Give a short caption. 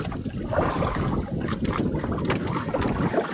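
Handline fishing gear being handled on a small wooden outrigger boat: scattered clicks and knocks of line, spool and hull, over a steady low rumble.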